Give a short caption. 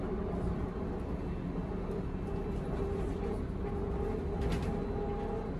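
Inside a Škoda 14 Tr trolleybus on the move: a steady electric traction-motor whine, its pitch slowly rising, over the rumble of the running gear and body.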